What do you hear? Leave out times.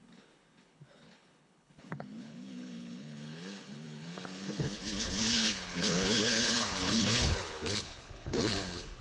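Yamaha YZ250 two-stroke dirt bike engine.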